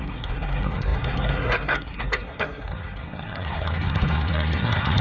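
Classic cars passing slowly with their engines running; a car horn gives several short toots a little past one and a half seconds in. The engine rumble grows louder as another car comes past near the end.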